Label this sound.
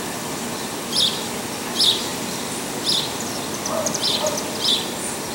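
chirping animal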